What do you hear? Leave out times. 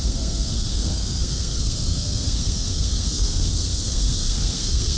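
Steady high-pitched drone of cicadas in the trees.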